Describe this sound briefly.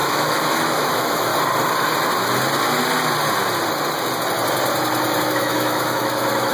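The engine of a 1955 International R120 pickup idling steadily.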